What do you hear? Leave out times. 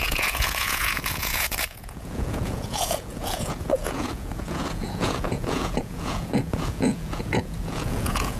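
Loud, exaggerated chewing and crunching of snacks close to the microphone: many sharp crisp cracks, with a few longer noisy stretches.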